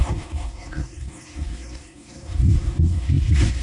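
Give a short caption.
A paper cloth wet with cleaner rubbing and wiping over a car's painted tailgate, in uneven strokes, while low rumbles come and go.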